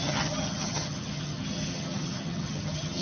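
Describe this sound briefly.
Steady outdoor background noise: a continuous low rumble with indistinct voices in the distance and a few faint rustles.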